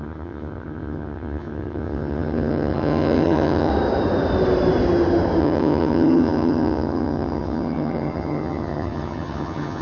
Sound effects > Vehicles
Tram sound
15, iPhone, light, mics, Tram